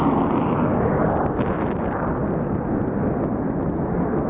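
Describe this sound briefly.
F-15 Eagle fighter jets' twin Pratt & Whitney F100 turbofan engines at full takeoff power, a continuous jet roar. It starts loud as one jet climbs away.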